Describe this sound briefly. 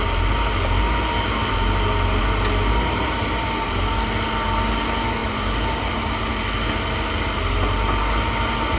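Vimek 870 forwarder running at a distance, its engine and hydraulic crane working steadily with a thin high whine, plus a few sharp knocks as logs are handled.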